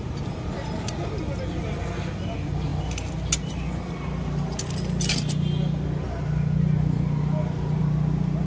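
Galvanised steel insulator hardware clinking as the strain clamp and fittings are handled and a split pin is pushed in, a few sharp metal clicks with the loudest near the end. A steady low hum runs underneath.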